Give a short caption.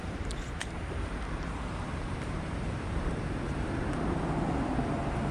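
Steady rush of water from a small river spillway.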